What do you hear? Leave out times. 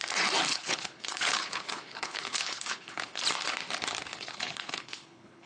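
A foil-lined trading card pack wrapper being torn open and crinkled by hand.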